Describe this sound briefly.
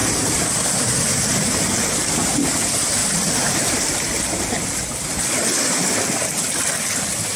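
Small waves lapping and splashing over rocks and pebbles at a river's edge.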